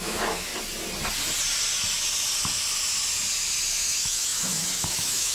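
Nitrogen pressure-test charge hissing out of a Hoshizaki ice maker's refrigeration circuit through the manifold gauge set, vented from just above 300 psi. It is a loud, steady hiss that starts abruptly.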